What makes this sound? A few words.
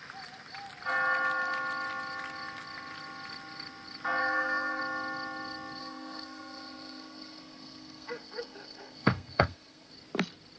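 church bell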